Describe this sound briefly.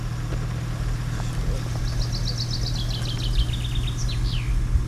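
A songbird sings two short phrases, each a quick run of high notes that steps down in pitch and ends in a falling flourish, over a steady low hum.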